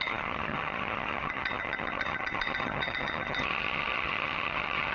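Quick, light hammer taps with a metallic ring on a fibre gasket sheet laid over the oil filter's flange, tapping the gasket to shape. About three and a half seconds in, the tapping stops and a steady machinery hum takes over.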